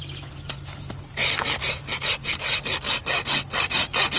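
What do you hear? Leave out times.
Steel hoof rasp drawn in quick repeated strokes across a Belgian draft horse's hoof wall, filing a bevel (a mustang roll) into its outer edge.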